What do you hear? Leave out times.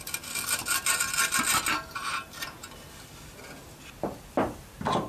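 Metal engine parts and hand tools clinking, scraping and rattling in a series of short bursts with quiet gaps, as a small Briggs & Stratton engine is taken apart by hand.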